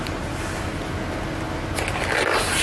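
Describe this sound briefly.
Paper pages of a printed booklet being turned by hand.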